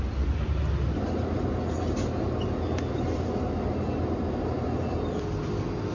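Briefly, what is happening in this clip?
Street traffic ambience and a steady shop hum.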